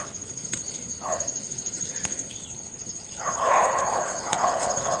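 A dog barking: one bark about a second in, then a run of barking in the second half. A steady high insect trill runs underneath.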